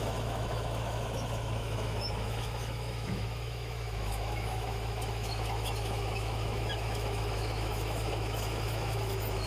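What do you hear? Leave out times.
Diesel engine of heavy earthmoving equipment running continuously with a steady low drone.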